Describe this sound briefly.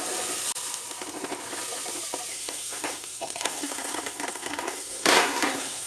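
Sliced onions sizzling as they fry in hot oil in a pressure-cooker pot, stirred and scraped with a wooden spatula, with small clicks of the spatula against the pot.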